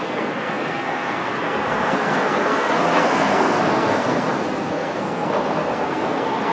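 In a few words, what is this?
tram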